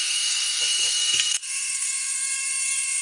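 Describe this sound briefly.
AC TIG welding arc on aluminium plate, with the AC frequency turned down to 60 Hz and a balled tungsten, giving a steady high-pitched buzz. The buzz runs in long stretches, broken by a few short pauses as the weld is laid.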